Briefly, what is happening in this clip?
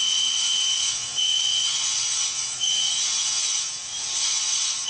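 Wood lathe running while a hand-held turning tool cuts a spinning ebony handle blank, a bright scraping over a steady motor whine.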